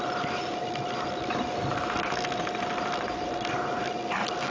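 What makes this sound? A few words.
dog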